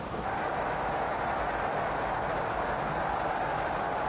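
Steady murmur of a large football stadium crowd, with no single sound standing out, rising a little about half a second in.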